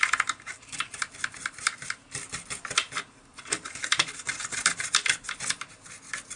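Small bristle brush scrubbing old grease, wet with isopropyl alcohol, out of a plastic RC car chassis part: quick scratchy strokes, with a short pause a little past two and a half seconds in.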